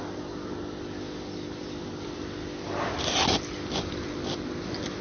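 Water poured from a glass into a steel pressure cooker of egg masala, splashing into the gravy from about three seconds in, with a sharp clink about half a second later and a few lighter taps after it.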